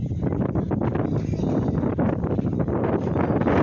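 Wind buffeting the phone's microphone: a loud, steady rumble broken by irregular gusty thumps.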